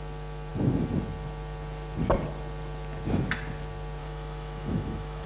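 Steady electrical hum from the sound system, with one sharp click a little over two seconds in and a few faint, brief low murmurs.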